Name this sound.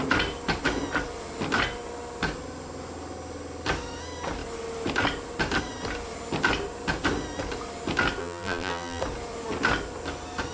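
forging press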